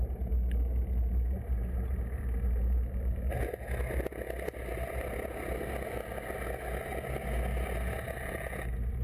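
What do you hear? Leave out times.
Twin Yanmar marine diesel sterndrive engines running, heard underwater as a steady low drone with a hum from the engines and a wash of water and bubbles along the hull.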